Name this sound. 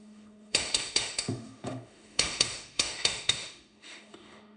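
saucepan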